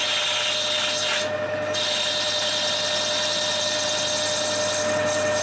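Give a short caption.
Metal lathe turning a PB1 phosphor bronze valve spindle, with a steady whine from the lathe's drive and the hiss of the tool cutting.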